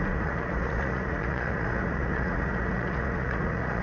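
Steady background drone with a low, even hum and hiss.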